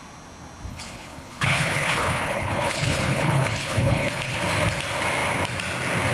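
Skateboard wheels rolling over wooden floorboards with a border collie puppy standing on the board, starting about one and a half seconds in as a loud, uneven rolling noise.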